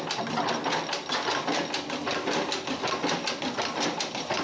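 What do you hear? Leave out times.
1903 40 hp Union stationary gas engine running, its mechanism making a fast, even clatter that holds steady throughout.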